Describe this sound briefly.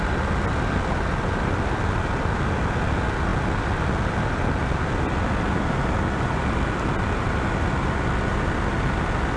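Steady rush of wind over the microphone mixed with the Yamaha Tracer 700's parallel-twin engine held at constant high revs near top speed, about 180–185 km/h, with a faint steady engine whine under the wind.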